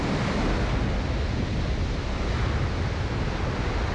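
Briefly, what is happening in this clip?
Ocean surf breaking and washing up a sandy beach, a steady rushing wash, with wind buffeting the microphone and adding a low rumble.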